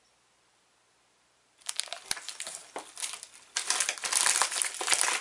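Clear plastic cookie bag crinkling as it is handled and opened, starting about one and a half seconds in and getting louder about three and a half seconds in.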